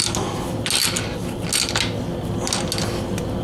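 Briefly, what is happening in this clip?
Hand socket ratchet clicking in quick back-and-forth strokes as it turns a bolt on a clutch slave cylinder.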